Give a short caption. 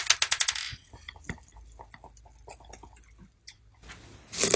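Hands kneading, squeezing and folding soft slime mixed with foam beads, giving wet squishing with quick clicks and crackling. It comes in bursts with silent pauses in between.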